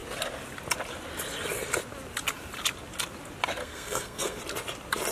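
People eating hot soup with spoons: irregular slurps, chewing and short clicks and scrapes of the spoons.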